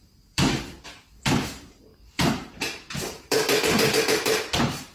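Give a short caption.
A small dog jumping up and down on a wooden floor.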